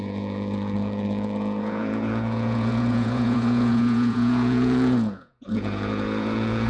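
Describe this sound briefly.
BMW G310R's single-cylinder engine pulling under steady acceleration, its pitch climbing slowly.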